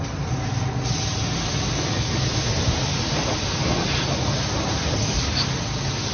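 Gravity-feed paint spray gun hissing steadily as compressed air sprays paint, getting a little louder about a second in, over a steady low hum.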